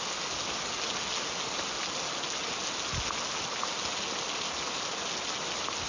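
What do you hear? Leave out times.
Steady rain falling on a Napier truck tent's fabric and the pickup around it, with a few louder single drops striking now and then.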